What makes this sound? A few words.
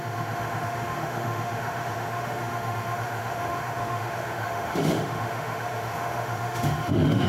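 stand mixer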